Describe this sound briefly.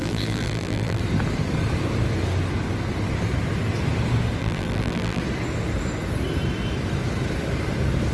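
Steady city street traffic noise, a continuous low rumble of road vehicles.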